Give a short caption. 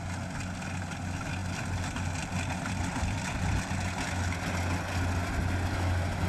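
A few faint footsteps on a dirt path.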